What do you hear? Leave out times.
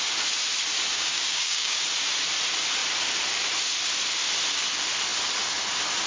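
Steady rushing, water-like hiss from running ice-making plant equipment.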